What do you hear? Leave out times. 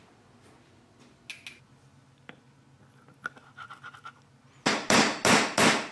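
Workshop work sounds: a few scattered light clicks and knocks.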